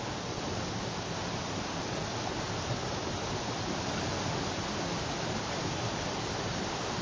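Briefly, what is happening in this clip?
Mountain stream rushing over boulders and small cascades, a steady even rush of water.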